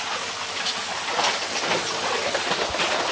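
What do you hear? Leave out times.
Arrastra mill running: heavy drag stones scraping and grinding through wet gold ore, with chains clanking in an irregular clatter.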